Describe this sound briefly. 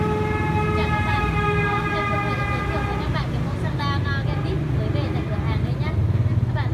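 Street traffic rumbling.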